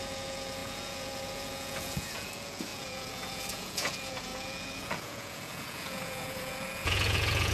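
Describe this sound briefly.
JCB 3DX backhoe loader engine running with a steady hydraulic whine while it loads soil into a tractor trolley, with a few knocks.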